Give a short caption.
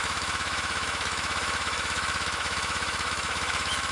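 Homemade snowmobile's engine running steadily, holding an even note with no change in revs.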